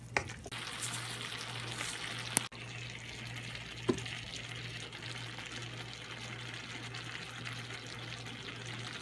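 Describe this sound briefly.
Seaweed stems and sliced onion stir-frying in a wok.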